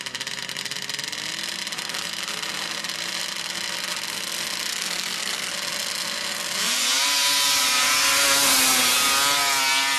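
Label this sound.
snowmobile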